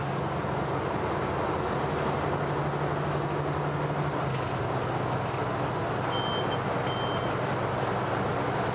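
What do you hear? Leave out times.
Inside a Sunwin city bus under way: steady engine drone and road noise. The engine note steps up or down in pitch a few times.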